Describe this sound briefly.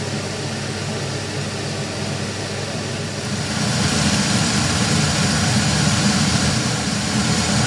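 Chicken and potato curry simmering in a pan: a dense, steady bubbling and sizzling over a low hum.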